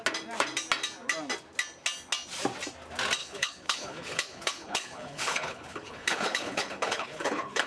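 Hand hammering on the thin sheet aluminium of a heart-shaped baking pan being formed: quick, irregular metallic taps, several a second.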